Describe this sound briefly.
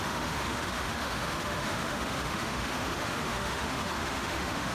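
Steady rushing of water filling a large indoor water park hall, echoing and even throughout, with faint distant voices mixed in.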